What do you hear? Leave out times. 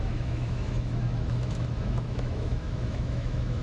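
A steady low hum throughout.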